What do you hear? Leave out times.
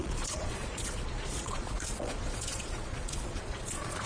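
French fries tipped out of a paper fry carton onto a wooden cutting board.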